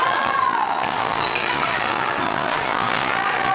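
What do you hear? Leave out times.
Basketball game in an echoing gymnasium: the ball bounces on the hardwood floor, sneakers give short squeaks, and the crowd in the stands keeps up a steady chatter.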